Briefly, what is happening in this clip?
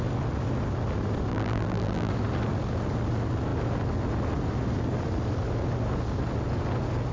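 Harley-Davidson Roadster's air-cooled 1202 cc V-twin engine running steadily at highway cruising speed, with wind rushing over the microphone.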